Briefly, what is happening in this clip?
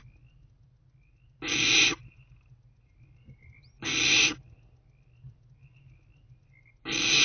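Barn owlets giving their rasping hiss-screech.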